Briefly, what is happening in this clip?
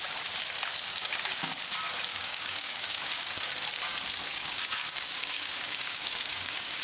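Hailstorm: hail and heavy rain pelting down, a dense steady hiss of countless small impacts.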